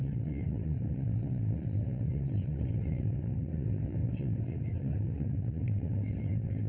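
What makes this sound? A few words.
vehicle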